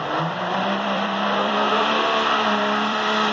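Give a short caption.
Diesel pickup pulling truck's engine under full load as it drags a weight-transfer sled down a dirt pulling track.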